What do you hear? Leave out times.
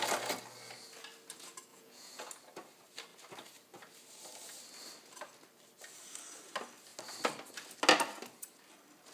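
Kenmore 158.1750 zigzag sewing machine with its 1.2-amp motor, stitching a zigzag through three layers of thick webbing.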